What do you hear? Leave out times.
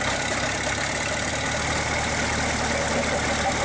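Caterpillar diesel engine running steadily and driving a vintage Lokomo jaw rock crusher, its flywheel turning.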